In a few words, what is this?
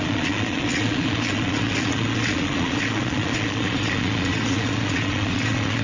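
footsteps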